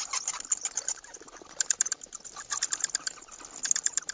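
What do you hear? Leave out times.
Bats chattering.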